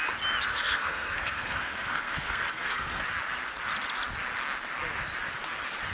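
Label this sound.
birds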